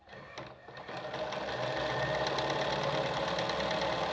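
Singer 306M sewing machine stitching a straight seam through fabric. It starts with a few separate strokes, speeds up within about two seconds and then runs steadily at a fast needle rate.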